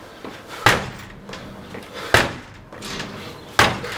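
Three hard kicks against a door held by a strike plate lock, each a loud bang with a brief rattle, about a second and a half apart. The door takes the blows and stays shut.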